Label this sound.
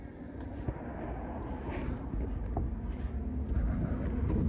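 router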